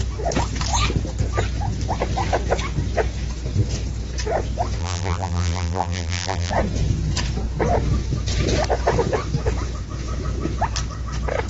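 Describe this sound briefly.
Francolins feeding at a seed feeder: faint, scattered pecking taps with brief soft clucking calls throughout.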